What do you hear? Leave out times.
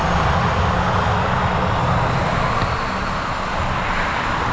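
Airbus A320-214's twin CFM56-5B turbofan engines running at taxi power as the airliner turns at the runway end: a steady, loud jet hiss and rumble.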